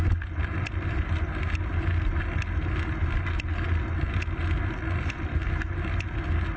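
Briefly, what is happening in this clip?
Steady wind and road rumble from a bicycle riding on asphalt, picked up by a GoPro Hero 2 mounted on the seat post: a loud, unbroken deep drone with hiss above it.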